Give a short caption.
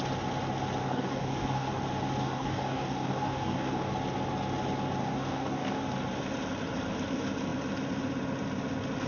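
Tractor engine running with a Berti TA/M flail verge mower working.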